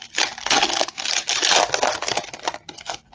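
Wrapper of a 2020 Donruss football card pack being torn open and crinkled by hand: a dense run of crackling and tearing, loudest in the middle, dying away just before the end.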